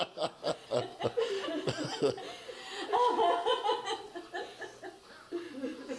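A girl's laughter, overcome with emotion, in quick rhythmic bursts of about three or four a second, then longer wavering laughing sounds behind her hands.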